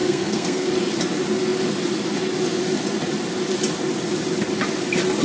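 Shredded fuzzy melon sizzling in a frying pan while it is stirred and tossed with a spatula and chopsticks, with light scrapes and taps of the utensils over a steady low hum. A louder knock of utensil on pan comes near the end.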